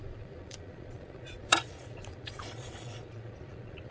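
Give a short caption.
Eating with a metal spoon from a stainless steel bowl.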